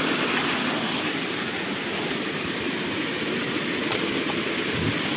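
Steady rushing outdoor noise in forest undergrowth, with a single sharp tick about three and a half seconds in and a fainter one near the end.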